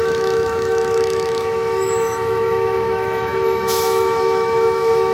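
Diesel locomotive's air horn held in one long, steady blast of several notes at once as the train approaches.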